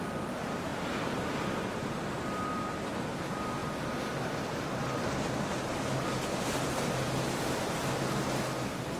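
Motorboat engine running under steady water rush and wind noise on the microphone, the engine hum growing a little louder about halfway through.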